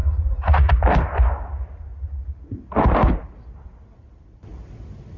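Grad rocket salvo landing: a rapid string of explosions, three in quick succession about half a second in and two more close together about two and a half seconds in, then dying away to a low rumble.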